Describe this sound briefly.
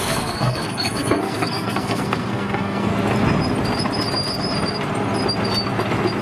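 Caterpillar 953C track loader's diesel engine running steadily as the machine travels, its steel crawler tracks clanking and squealing on and off over the dirt and rock.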